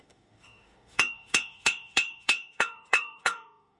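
Eight evenly spaced hammer taps, about three a second, driving a Delrin swing-arm bushing into the pivot tube of a steel mini bike frame; each tap leaves the frame ringing briefly.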